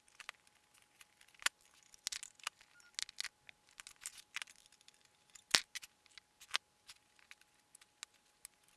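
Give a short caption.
Irregular sharp clicks, snips and rustles of wire cutters and loose cable as wires are cut and pulled from an old PC power supply, over a faint steady high hum.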